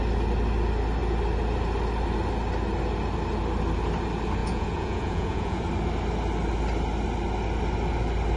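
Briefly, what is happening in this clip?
Single-drum road roller's diesel engine running steadily as the machine drives over loose dirt, a loud continuous rumble with a deep low hum.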